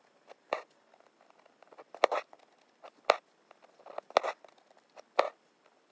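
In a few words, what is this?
embroidery stitching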